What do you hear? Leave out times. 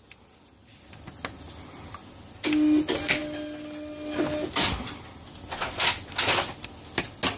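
Scattered small clicks and taps of metal tweezers and a precision screwdriver on the screws and metal shield plate of a Huawei P20 lite smartphone's mainboard, as the screws are undone and picked out.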